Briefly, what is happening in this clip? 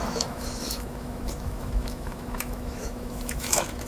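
A person chewing and crunching food close to the microphone: mouthfuls of boiled field snails and crisp raw vegetables, with many short crunches and clicks throughout.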